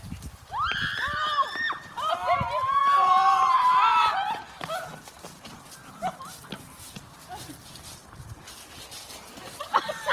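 A person screaming in high-pitched, wavering shrieks for about four seconds, starting about half a second in, followed by quieter running footsteps.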